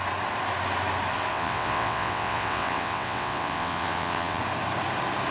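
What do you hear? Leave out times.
JR Shikoku 1000 series diesel railcar departing.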